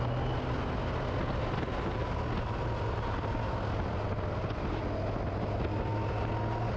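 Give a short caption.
Vehicle engine running at road speed under a steady rush of wind and road noise.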